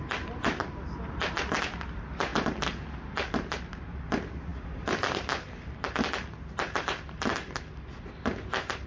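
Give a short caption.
Consumer firework cake, sold as Purple Chrysanthemum, firing shot after shot.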